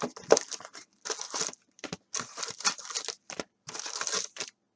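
Trading-card packs and their box being handled and pulled out, a run of irregular crinkles and rustles of the pack wrappers.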